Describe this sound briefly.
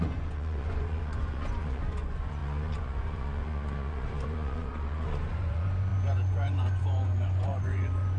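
Caterpillar D10T dozer's C27 V12 diesel engine running steadily under work, heard from inside the cab: a deep constant drone that swells a little at times, with a faint high whine that comes and goes.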